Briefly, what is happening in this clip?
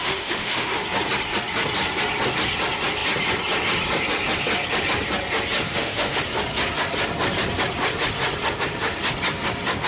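Bulleid Light Pacific steam locomotive working hard with a steady chuffing exhaust.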